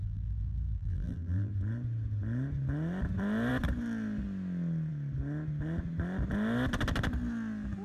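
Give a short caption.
Mitsubishi Airtrek Turbo's tuned Evolution 4G63 turbo four-cylinder, heard at its large single exhaust tip. It idles.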